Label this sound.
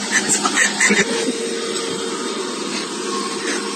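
robot vacuum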